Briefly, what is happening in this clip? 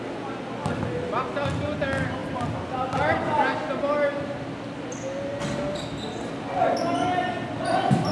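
A basketball bounces on a hardwood gym floor amid players' indistinct calls, echoing in a large hall.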